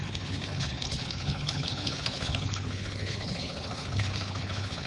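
A steady low engine or motor hum, shifting slightly in pitch, with faint scattered clicks over it.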